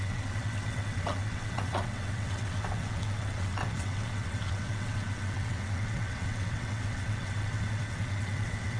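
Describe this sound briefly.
A steady low mechanical hum with a faint high whine over it, broken by a few soft clicks.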